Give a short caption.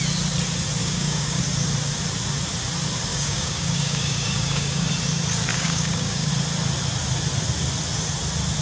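A steady low rumble throughout, with a few faint high chirps now and then.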